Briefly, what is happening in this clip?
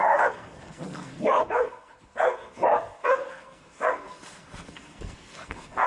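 A dog barking in quick, repeated runs.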